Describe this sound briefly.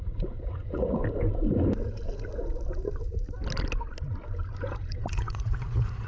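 Water sloshing and gurgling around a boat, with irregular splashes over a steady low rumble.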